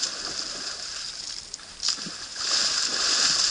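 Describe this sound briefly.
Bull elk wallowing in a muddy pool, splashing and sloshing the water and mud.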